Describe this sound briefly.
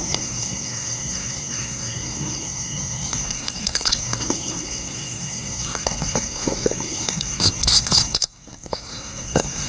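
Crickets chirping in a steady, high, pulsing chorus.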